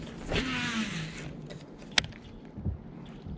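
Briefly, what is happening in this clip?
Fishing gear being handled.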